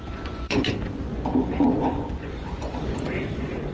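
Metal hand tool clinking against the steel drive gear and shaft of a chaff cutter while its drive is being refitted after a snapped belt; two sharp clicks just under a second in, then quieter working noises.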